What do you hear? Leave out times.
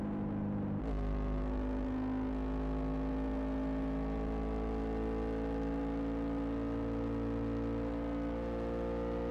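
KTM 200 Duke's single-cylinder engine through an SC-Project SC1-R exhaust, running under steady throttle while riding.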